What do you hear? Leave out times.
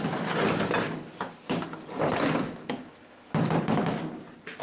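Metal clanking and scraping as a Land Rover R380 gearbox casing is shifted on the bench and a pry bar is set against a gear that is stuck on its shaft. It comes as a series of separate knocks.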